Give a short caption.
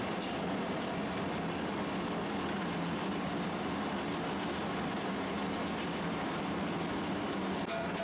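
Steady loud roar of a commercial kitchen gas burner heating a large aluminium pot of sambar.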